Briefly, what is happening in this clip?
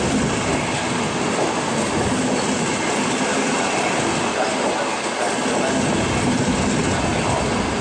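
Trenitalia Frecciarossa ETR 500 high-speed train rolling past close alongside the platform: a loud, steady rumble of wheels on rail with a low hum.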